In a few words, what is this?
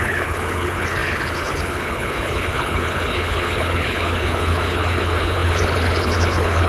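train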